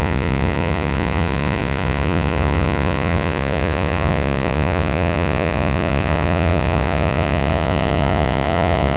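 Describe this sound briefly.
Shinkansen train pulling out, its motor whine rising slowly in pitch and growing louder over a steady running rumble as it gathers speed.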